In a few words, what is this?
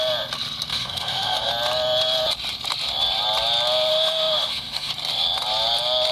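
toy buffalo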